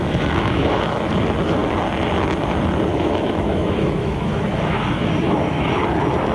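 Loud, steady jet-engine noise of an F-16 fighter taking off and climbing away at full thrust.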